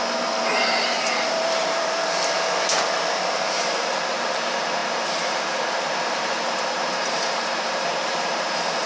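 Steady hiss with a faint hum from running bench equipment, and a thin steady tone that fades out about three seconds in. One small click comes about two and a half seconds in.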